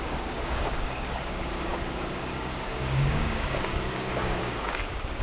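Jeep Wrangler JK engine running at low speed as the Jeep crawls over granite rock, with a brief rise in revs about three seconds in.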